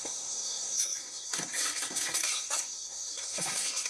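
Metal clinking and knocking in quick, irregular clusters, starting about a second in, as hand tools work the exhaust Y-pipe and its fasteners loose.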